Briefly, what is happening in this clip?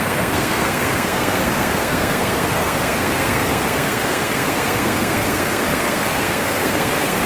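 Overflow water pouring down a sloped concrete dam spillway and foaming over rocks below: a steady rush of falling, churning water.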